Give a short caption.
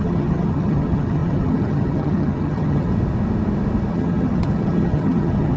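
Steady road and engine noise heard inside a moving car's cabin.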